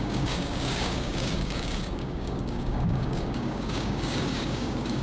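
Thin clear plastic crinkling and rustling as it is handled, with a sharper crackle about a second in.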